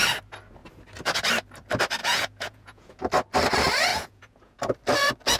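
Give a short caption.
Cordless drill-driver running in short bursts to back screws out of a wooden mould frame.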